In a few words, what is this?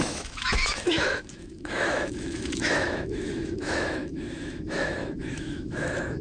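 breathing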